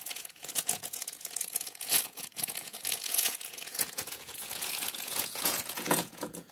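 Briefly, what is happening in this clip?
Plastic accessory bag crinkling and crackling as it is handled and opened.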